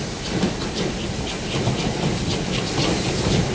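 A French 030 T (0-6-0) steam tank locomotive and its wooden coaches roll by at close range, with the wheels clicking over the rail joints and the train growing louder as it approaches.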